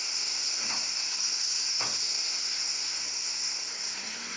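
Electric motor of a 2x72 shop disc grinder run from a variable-frequency drive (VFD), with a steady high hiss and two sharp clicks about a second apart. Near the end the motor's hum rises in pitch as the drive ramps it up to speed, restarting after being switched to reverse.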